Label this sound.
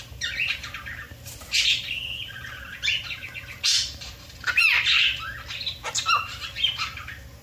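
cockatiel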